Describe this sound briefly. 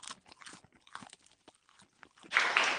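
Popcorn crackling and crunching.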